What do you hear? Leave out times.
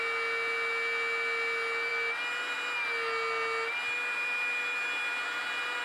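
Parkside belt sander running with a steady high motor whine while a chisel in a honing guide is ground on its belt.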